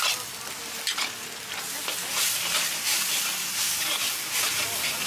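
Noodles sizzling in a hot wok as a metal spatula stirs and tosses them, scraping against the wok with repeated sharp strokes over a steady frying hiss.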